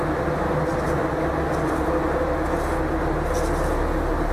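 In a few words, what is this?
ship machinery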